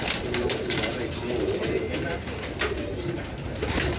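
Dab wali domestic pigeons cooing, low throaty warbling calls overlapping one another, with a few sharp clicks in between.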